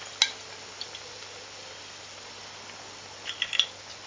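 Brown gravy simmering around fried fish in a pan, a faint steady bubbling hiss. A sharp click comes about half a second in, and a short cluster of clicks near the end.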